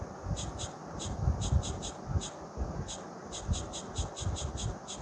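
Stylus scraping and tapping on a tablet's glass screen in quick short strokes, several a second, while erasing a drawing, with dull low knocks underneath.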